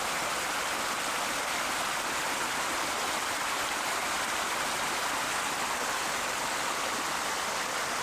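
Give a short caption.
Stream cascading over rocks.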